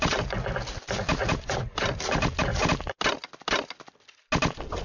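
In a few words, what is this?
LEGO bricks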